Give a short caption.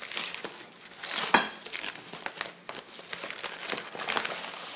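A Priority Mail envelope being torn open and crinkled by hand: irregular crackling rips and rustles of the envelope material.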